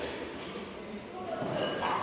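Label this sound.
weightlifting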